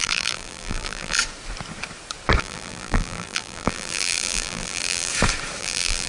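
Footsteps of a hunter walking over stony ground into grass. There are scattered sharp clicks and knocks, the loudest about two seconds in. From about halfway there is a soft swishing that repeats about every two-thirds of a second, one stride after another.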